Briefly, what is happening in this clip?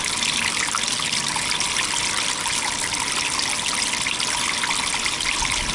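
A steady, even trickle of running water, like a small stream, with a faint steady high tone underneath.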